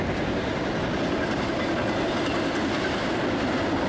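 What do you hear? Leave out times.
Double-stack intermodal freight train's well cars rolling past on a steel girder bridge: a steady, loud run of wheel and rail noise that does not let up.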